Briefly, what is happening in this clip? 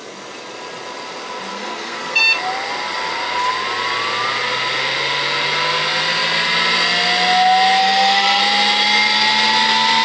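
Hitachi DK522C-10 5.25-inch SCSI hard drive powering up.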